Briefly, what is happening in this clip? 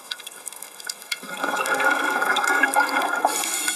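Underwater reef ambience: a steady crackle of small sharp clicks.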